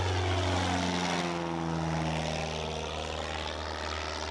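Single-engine propeller plane flying past, its engine note falling steadily in pitch as it passes and slowly fading.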